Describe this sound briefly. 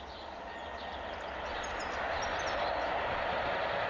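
Czech Railways electric locomotive hauling passenger coaches approaching along the line, its rolling rail noise growing steadily louder as it nears.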